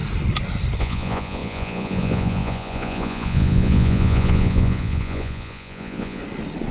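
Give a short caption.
Mountain bike descending a dirt forest trail: wind rushing over the camera's microphone and tyres rolling over dirt and stones, a low rumble that surges and dips with the ride. Sharp clicks and rattles from stones and the bike come through now and then.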